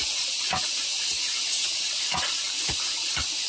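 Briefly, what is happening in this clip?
Food sizzling in a hot pan.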